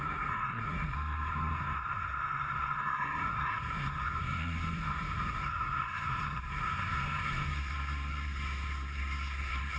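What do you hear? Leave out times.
Motorcycle engine pulling away from a stop and accelerating up through the gears.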